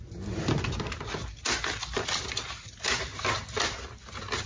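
A stack of paper dollar bills being gathered up and squared between the hands: soft rustling with a few sharp paper snaps, the loudest about a third of the way in and three more in quick succession a little past halfway.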